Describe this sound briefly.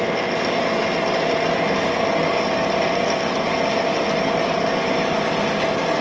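Cam grinder running steadily: an even machine hum with a constant whine, unchanging throughout.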